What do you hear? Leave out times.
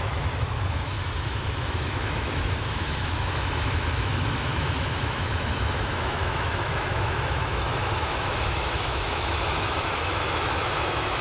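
Boeing 737-800 airliner taxiing past, its CFM56 turbofan engines running at low taxi power with a steady rushing whine.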